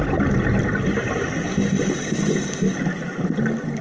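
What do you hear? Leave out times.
A scuba diver's regulator breathing underwater.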